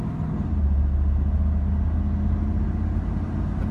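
1997 Chevrolet Camaro Z/28's LT1 V8 running at about 2,000 rpm as the car gathers speed, heard from inside the cabin as a steady low drone.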